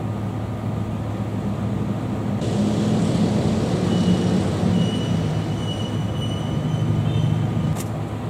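External DVD drive whirring with a steady high whine as it reads the CentOS install disc during boot. It starts abruptly about two and a half seconds in and stops with a click about seven and a half seconds in, over the steady low hum of the running computer.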